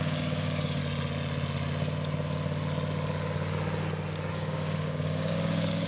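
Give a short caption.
Jeep Grand Cherokee engine revving up and down under load as it pushes through deep snow.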